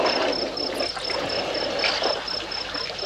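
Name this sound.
cricket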